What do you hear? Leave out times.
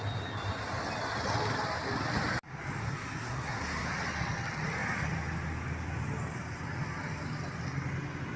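Street traffic noise: motor vehicle engines running and passing in a steady low rumble.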